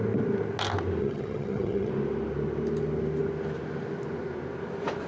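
Sealed card boxes set down flat on a table with a sharp knock, then a lighter knock and a brief scrape about half a second in. A steady hum runs underneath.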